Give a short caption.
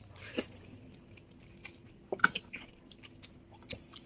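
A person chewing and smacking their lips while eating rice and boiled egg by hand, giving irregular wet mouth clicks and smacks.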